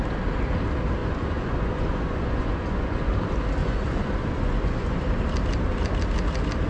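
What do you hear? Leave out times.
Steady noise of a city street in heavy rain: rain hiss mixed with a constant low traffic rumble.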